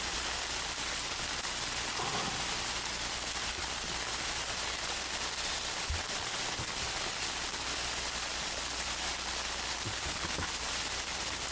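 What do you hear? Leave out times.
Steady rain falling on wet pavement, with a few brief knocks now and then.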